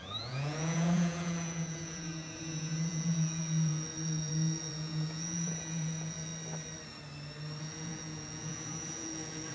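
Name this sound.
drone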